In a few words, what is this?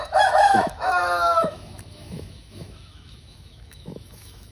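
rooster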